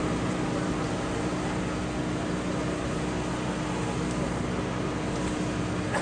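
A steady low hum over a constant rushing noise, with one short click about five and a half seconds in.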